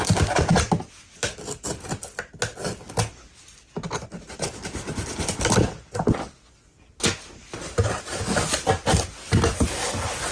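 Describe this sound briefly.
A shoebox being unboxed: paper crinkling, crumpling and tearing, with cardboard handling noises, in short stretches broken by abrupt cuts.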